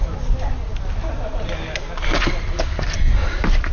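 Hiking boots stepping on rock and loose stones, the footfalls coming closer and louder from about halfway through, over a steady low wind rumble on the microphone.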